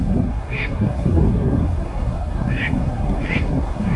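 Ducks quacking on a lake, four short calls spread through the few seconds, over a steady low rumble.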